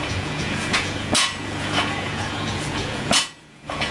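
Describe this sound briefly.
Iron barbell plates clinking and knocking several times, irregularly, as the loaded bar is handled on the floor, over a steady low hum.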